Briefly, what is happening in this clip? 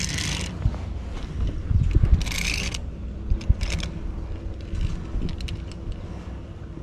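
Metal clicking and rattling of zip-line harness gear: carabiners and a pulley trolley handled and sliding on a steel safety cable.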